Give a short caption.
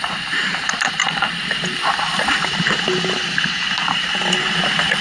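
Underwater sound picked up by a diver's camera: scattered sharp clicks and knocks over a steady hiss.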